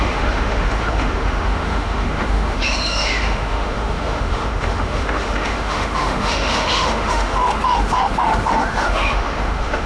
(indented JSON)
{
  "title": "berlin, paul linke ufer - swan flies by",
  "date": "2010-01-01 13:40:00",
  "description": "a swan flies along the landwehrkanal",
  "latitude": "52.49",
  "longitude": "13.43",
  "altitude": "35",
  "timezone": "Europe/Berlin"
}